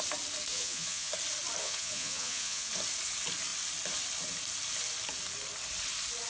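Rice and chopped onion sizzling steadily in hot oil in a stainless steel pot while being sautéed, with light scrapes and clicks from a wooden spoon stirring against the pan.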